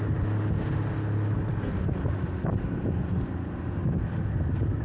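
A small water taxi's engine running under way, with wind buffeting the microphone and water rushing along the hull. The steady low hum turns rougher and less even about two seconds in.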